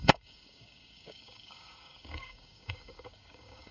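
Croquet mallet striking a croquet ball once: a single sharp crack about a quarter second in, a croquet shot with the red ball touching the black one. Faint rustling and a few soft knocks follow.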